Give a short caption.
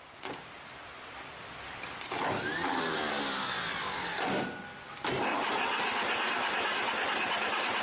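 Starter motor cranking the SAME Centauro 60's diesel engine in three goes.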